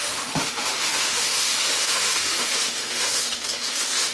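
Plastic packaging rustling and crinkling as an item is handled and pulled from a cardboard shipping box, with a light knock about half a second in.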